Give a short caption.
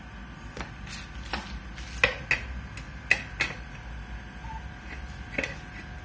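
Scattered light clicks and taps, about eight in all and irregularly spaced, from things being handled on a kitchen counter, over a faint steady hum. No mixer grinder is running.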